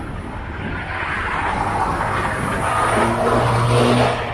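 A motor vehicle passing: tyre and engine noise builds over a few seconds, with a steady engine hum strongest about four seconds in, then falls away quickly.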